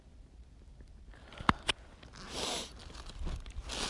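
Handling of fishing tackle and a winter jacket: two sharp clicks close together, then short bursts of rustling as gear is changed over to a wobbler lure.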